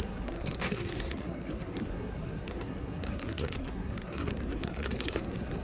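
Thin clear plastic food bag being torn open by hand and crinkled as a baked sweet potato is pulled out. There is a burst of sharp crackles about a second in, then a longer run of crinkling in the middle, over a steady low rumble.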